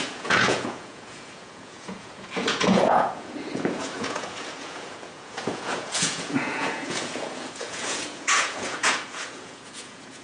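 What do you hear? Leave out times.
Spring clamps being squeezed open and set onto a glued wooden tray on a workbench: irregular clicks and knocks of the clamps against the wood and bench.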